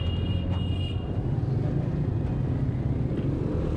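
Street traffic with a motor vehicle engine running steadily close by, and a thin high-pitched tone over it for about the first second.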